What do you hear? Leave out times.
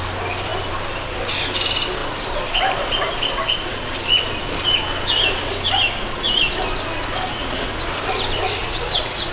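Many small birds chirping and calling together, lots of short, high notes overlapping throughout, over a steady low hum.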